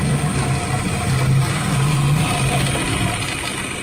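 Rivarossi model steam locomotive running on the track: its motor in the cab whirs with a low hum, the usual Rivarossi motor noise. The sound is loudest around the middle and fades toward the end.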